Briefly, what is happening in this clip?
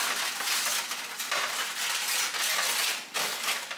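Aluminium foil and foil pans crinkling and rustling as they are handled, a dense crackle of many small sharp crinkles.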